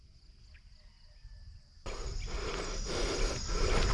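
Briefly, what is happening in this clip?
A faint steady high insect drone, like crickets.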